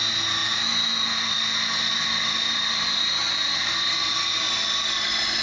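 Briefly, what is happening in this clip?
E-sky Lama coaxial electric RC helicopter in flight: a steady high motor whine over a lower hum.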